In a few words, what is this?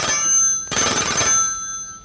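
telephone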